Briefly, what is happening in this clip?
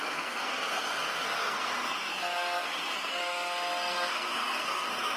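Remote-controlled scale model trucks running, a steady mechanical hum and rumble of motors and sound modules over hall noise.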